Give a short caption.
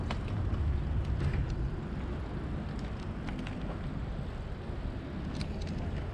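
Riding noise from a moving bicycle: a steady low rumble of wind and road on the camera's microphone, with a few light clicks.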